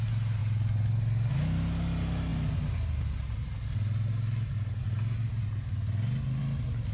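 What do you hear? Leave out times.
ATV engine revving up and down again and again.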